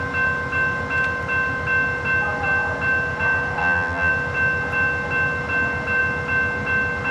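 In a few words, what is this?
locomotive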